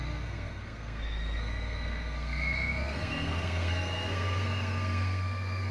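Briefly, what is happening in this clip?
John Deere tractor's diesel engine running steadily under way, with a high whine over it.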